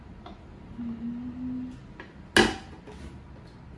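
Hard plastic espresso-machine water tank being handled and fitted: a few light taps and a faint low hum lasting about a second, then one sharp plastic clunk a little past halfway.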